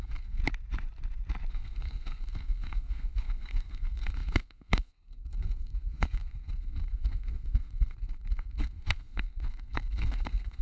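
Low rumble and buffeting on a GoPro harness-mounted on a running Shih Tzu, with many irregular knocks and clicks as the camera is jostled. It briefly goes quiet about four and a half seconds in.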